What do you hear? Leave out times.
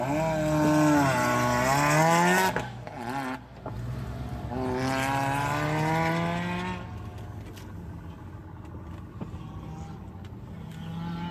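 Car engine idling steadily.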